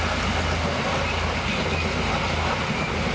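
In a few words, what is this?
train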